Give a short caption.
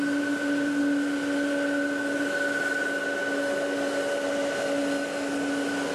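Boeing 777-200 airliner's twin turbofan engines running at taxi power as it rolls along the runway: a steady hum with a higher, held whine over a broad hiss.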